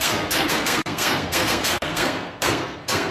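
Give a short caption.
Celebratory gunfire into the air.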